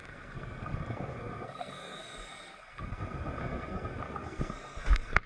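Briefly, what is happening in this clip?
Underwater sound of a scuba diver's breathing.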